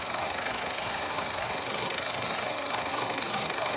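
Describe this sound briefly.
A 2019 Holden Trax's 1.4-litre turbocharged four-cylinder petrol engine idling steadily, heard from above the open engine bay.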